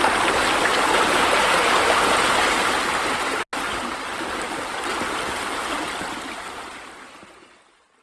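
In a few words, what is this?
waterfall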